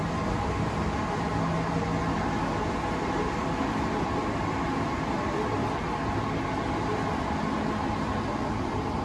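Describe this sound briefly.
Inside a running Alstom NS-16 rubber-tyred metro car: the steady noise of the train travelling at speed between stations, with a faint hum from the drive underneath.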